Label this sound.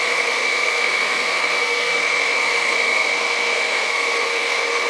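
air compressor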